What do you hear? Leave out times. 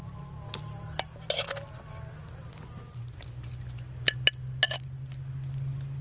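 Metal spoon scraping and clinking against a glazed clay plate as a thick mint chutney is spread.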